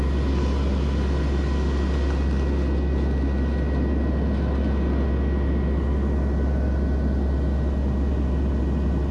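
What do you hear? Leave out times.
Cabin noise of a Lockheed WP-3D Orion's four Allison T56 turboprop engines in flight, heard from inside the cabin: a loud, constant deep drone with a few steady high tones over it.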